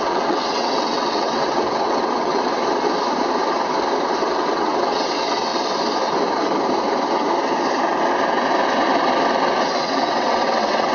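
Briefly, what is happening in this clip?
Pence Bull Pup steam traction engine running steadily on its small steam shovel swing engine, which drives an early crossmount gas-tractor transmission.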